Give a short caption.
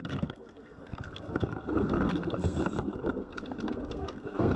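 Scuba diver's regulator breathing underwater: a short hiss on each inhale.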